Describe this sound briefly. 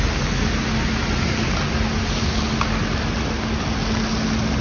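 Steady hiss of rain and traffic on a wet city street, with a constant low hum underneath.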